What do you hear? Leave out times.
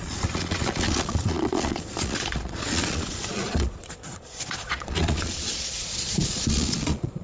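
A cardboard box being opened by hand and a fabric pouch lifted out of it: cardboard flaps rustling and scraping, with many sharp clicks and knocks.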